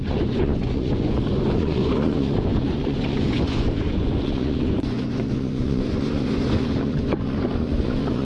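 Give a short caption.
Polaris Hammerhead GTS 150 go-kart's 150cc engine running steadily at speed while towing a snow kneeboard, with a loud rushing of wind on the microphone over it.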